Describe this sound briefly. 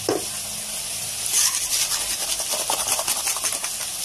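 Zucchini and mushrooms cooking in butter in a frying pan over low heat, sizzling faintly, with a utensil stirring and a few sharp knocks against the pan.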